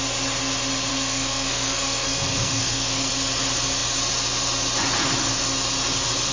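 Daewoo Puma 2500LM CNC turn-mill center, powered up and idling: a steady hum with an airy, fan-like hiss.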